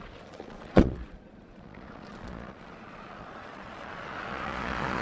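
A pickup truck's door slams shut about a second in, one sharp bang. Then a rushing road noise swells steadily toward the end.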